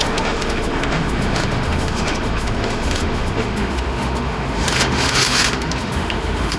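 Bites into a Burger King taco's crunchy shell and crinkling of its paper wrapper: a run of sharp crackles and clicks from about four and a half seconds in, over a steady low hum.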